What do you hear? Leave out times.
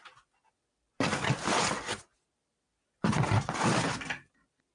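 A cardboard pizza box being handled: the lid opened, a slice grabbed and the lid closed. It comes as several separate bursts of rustling, scraping and thumping, with silence between them.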